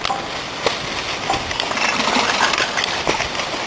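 Skis hissing steadily over groomed snow while being towed up a drag lift, with a few sharp, irregular clicks, the loudest just after the start and at the end.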